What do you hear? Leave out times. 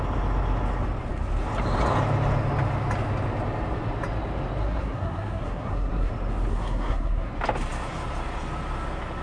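Semi-truck engine running steadily with tyre noise on a wet road, heard from inside the cab while the truck drives slowly. A few short knocks or thumps come along the way.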